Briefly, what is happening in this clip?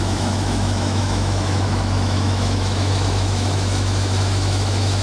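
Kubota MU5501 tractor's four-cylinder diesel engine running steadily under load, powering a Punni multi-crop thresher through its PTO. The thresher adds its own whirring and rushing over a deep, even hum.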